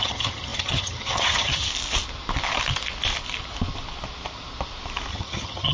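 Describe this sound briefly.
Packaging being handled by hand.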